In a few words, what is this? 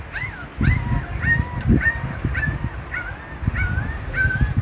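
animal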